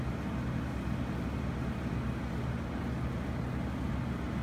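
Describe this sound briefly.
Fire engine's engine running steadily with a low hum.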